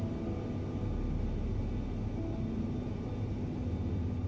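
Steady low rumble of a turboprop airliner's engines and airflow, heard inside the passenger cabin in flight.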